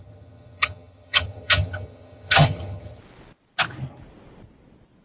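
About six sharp, irregularly spaced clicks over four seconds, the loudest about two and a half seconds in.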